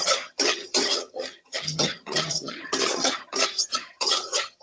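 Metal spatula stirring and scraping corn kernels around a steel kadhai, a rasping scrape with each stroke, about two strokes a second. The kernels are heating in oil and have not yet started to pop.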